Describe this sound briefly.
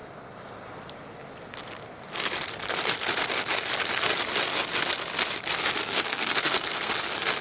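Plastic and foil food packets crinkling and rustling as they are handled and opened, in many sharp crackles.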